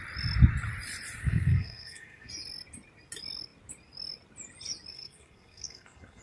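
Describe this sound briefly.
Water sloshing and pouring as a plastic-jug fish trap is lifted and handled in shallow river water.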